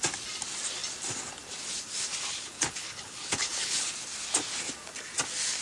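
Climbers' boots crunching in snow, an uneven step every half second to a second, over a steady faint hiss.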